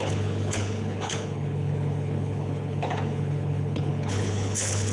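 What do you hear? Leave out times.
TC-1 computer-controlled jacquard hand loom being worked: a steady electric hum with irregular sharp clicks and knocks.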